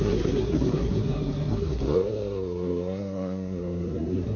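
Sport-bike engines running at low revs as racing motorcycles ride slowly past one after another. About two seconds in, one bike's note rises sharply as it is revved, then wavers up and down.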